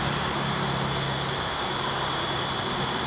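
A guard honeybee (Carniolan) buzzing in flight around the beekeeper, a low steady drone that fades out near the end, over a steady background hiss.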